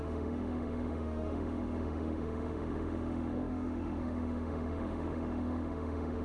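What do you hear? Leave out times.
ATV engine running steadily while riding.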